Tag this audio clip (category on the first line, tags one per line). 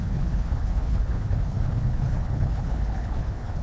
Soundscapes > Nature
soundscape
artistic-intervention
natural-soundscape
sound-installation
Dendrophone
modified-soundscape
phenological-recording
nature
data-to-sound
weather-data
raspberry-pi
field-recording
alice-holt-forest